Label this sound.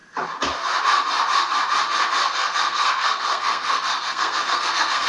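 power sander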